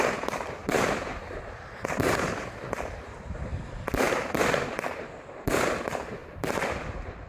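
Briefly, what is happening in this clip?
Superior Fireworks "Adorable" 25-shot firework battery (cake) with 25 mm tubes, firing its shots one after another.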